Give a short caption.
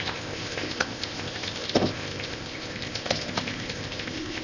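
Blue swimming crabs sizzling in a hot pot over sautéed garlic and onion.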